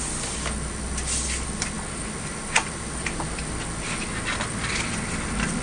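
Stiff pages of a hardcover photo book being turned by hand: a brief rustle, then a few sharp clicks as the thick card pages flex and settle, over a faint steady hiss.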